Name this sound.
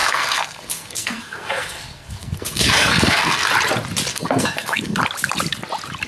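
water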